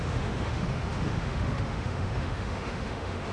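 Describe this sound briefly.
Wind blowing on the microphone over the steady wash of water at the waterfront, swelling in a few gusts.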